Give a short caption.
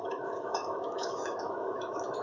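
Boiled Brussels sprouts being scooped from a steel pan of water with a plastic slotted spoon: the spoon knocks and scrapes against the pan, water drips and splashes back, and sprouts drop into a ceramic bowl.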